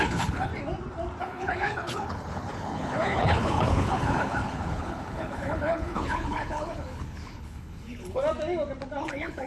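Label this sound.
movers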